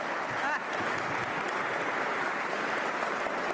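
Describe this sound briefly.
Steady applause from a roomful of people clapping together, holding at an even level throughout.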